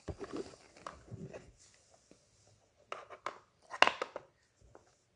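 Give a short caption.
Hands working plastic MC4 solar cable connectors, pushing and squeezing them to make them lock, close to the microphone: irregular clicks and rubbing of plastic and fingers.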